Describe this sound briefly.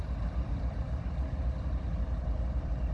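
Diesel-electric freight locomotives pulling a train slowly past, their engines running in a steady low drone with no horn.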